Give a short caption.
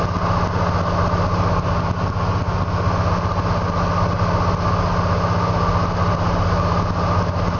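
DHC-2 Beaver's Pratt & Whitney R-985 nine-cylinder radial engine and propeller running steadily at cruise, heard from inside the cockpit.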